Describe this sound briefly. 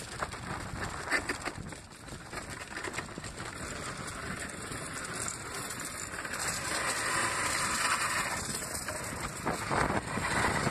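Iceboat runners sliding over rough ice at speed.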